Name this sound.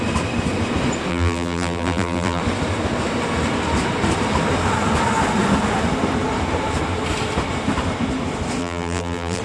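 train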